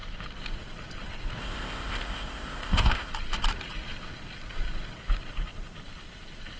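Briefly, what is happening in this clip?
Mountain bike descending a dirt and gravel trail: tyres crunching over the loose surface and the bike rattling, with wind rumbling on the microphone. A few sharp knocks from the bike hitting bumps.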